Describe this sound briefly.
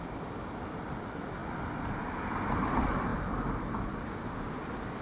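Steady outdoor traffic noise.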